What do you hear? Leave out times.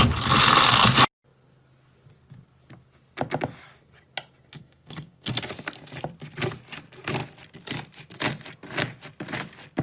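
Slime being worked by hand, a run of dense little pops and crackles.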